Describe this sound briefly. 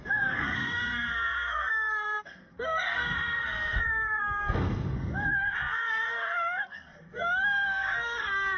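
Two women screaming on a Slingshot reverse-bungee ride.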